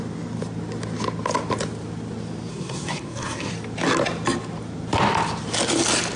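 Plastic skincare jar being opened by hand: small clicks as the screw lid is twisted off, then short scraping, rustling bursts as the lid and the clear inner cap are handled. The loudest bursts come about four and a half and five and a half seconds in.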